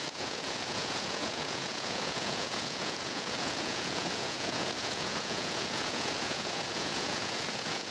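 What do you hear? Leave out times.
Heavy rain falling steadily: a loud, even, dense hiss of countless drops.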